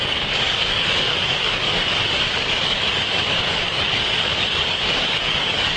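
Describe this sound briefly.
Mountain waterfall cascading over rock: loud, steady rushing of white water, with no change in strength.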